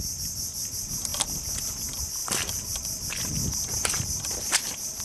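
Steady high-pitched insect chorus from the mangroves, pulsing rapidly, with scattered sharp clicks.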